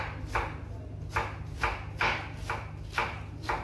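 Chef's knife chopping onion on a wooden cutting board: about eight separate knife strokes, roughly two a second and a little uneven, each a short sharp knock of the blade on the board.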